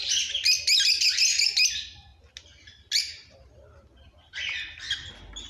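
Caged aviary birds chirping: a dense run of quick high chirps for about two seconds, a lone chirp, a short lull, then chirping again near the end.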